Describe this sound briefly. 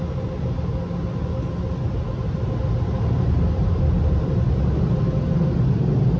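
Automatic car wash air-dryer blowers running, a loud steady rush of air with a faint steady hum, heard from inside the car's cabin.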